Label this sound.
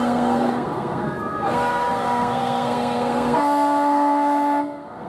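air horn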